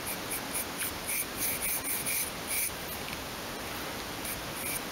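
A small paintbrush stroking white paint onto a small obeche-wood boat hull: a faint run of quick, soft brushing scratches at about three a second, pausing about three seconds in and starting again near the end.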